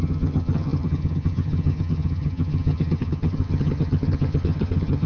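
Motocross bike's engine running at low revs as the bike rolls slowly, with an even, fast pulsing beat.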